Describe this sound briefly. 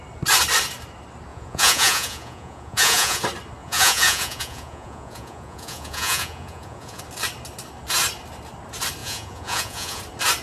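Trampoline mat and springs sounding with each bounce.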